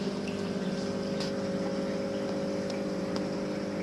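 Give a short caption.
Aquarium waterfall feature running: a steady trickle of falling water over the low, even hum of the tank's pump.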